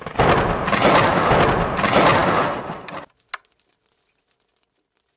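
A sudden loud burst of rushing noise, about three seconds long, that fades out, followed by a single sharp click.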